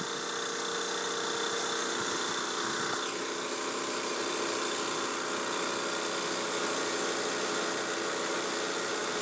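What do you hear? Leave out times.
Spray rig's engine-driven pump running steadily while its spray gun jets water into a plastic bucket, the output being caught and timed to calibrate the sprayer.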